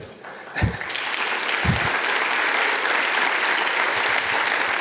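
Audience applauding, swelling about a second in and then holding steady; a few short low thumps in the first two seconds.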